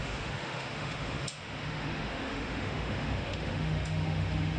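Steady hiss with a low hum, with a few faint metallic clinks, the first about one and a half seconds in.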